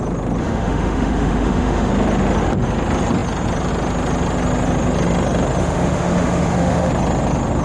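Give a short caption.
Scania R410 Euro 6 truck's 13-litre inline-six diesel idling steadily.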